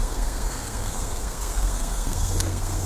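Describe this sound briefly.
Jerk chicken sizzling on a charcoal grill as it is brushed with a liquid basting sauce, a steady hiss with scattered small crackles.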